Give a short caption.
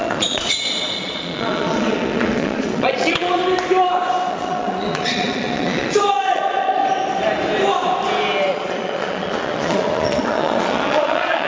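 Table tennis balls clicking off rackets and bouncing on the tables, with several rallies going at once, ringing in a large hall over the sound of people talking.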